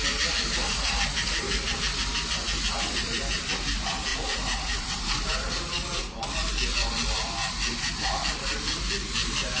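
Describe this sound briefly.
Clockwork wind-up motor of a 1960s Marx Fred-on-Dino tin toy running as it walks on a glass tabletop, a fast, even whirring rattle.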